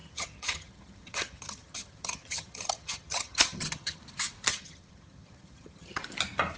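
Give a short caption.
Scissors snipping through a folded sheet of paper: a rapid series of short, sharp cuts in two runs.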